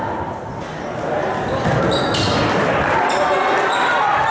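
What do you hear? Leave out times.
A high school basketball game in a gym: the ball bouncing on the hardwood floor among players' and spectators' voices in the big hall.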